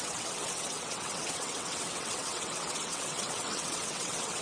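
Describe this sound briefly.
Steady rain falling, an even, unbroken hiss of water.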